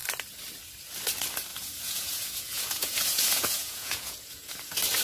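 Rustling leaves, crackling dry stems and snapping twigs as someone pushes on foot through dense, dry undergrowth. There are many sharp cracks, longer brushing rustles in the middle and again about four and a half seconds in, and a low thump near the end.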